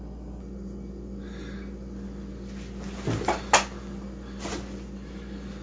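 A few short knocks and clacks, a cluster about three and a half seconds in and a single one about a second later, over a steady low electrical hum: kitchen handling noise as the camera is moved to the cast iron skillet on the electric stove.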